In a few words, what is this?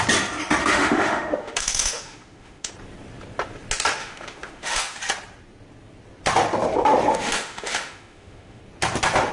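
toy gun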